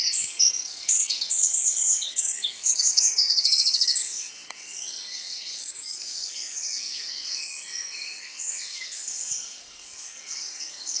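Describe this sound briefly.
Many songbirds singing together in a dense chorus of repeated high phrases and rapid trills.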